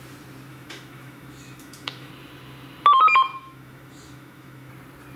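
Puxing PX-888K handheld radio's speaker sounding a quick run of beeps, about half a second long, about two and a half seconds in: the emergency-channel relay answering the test call, whose two beeps mean the radio is reaching the network.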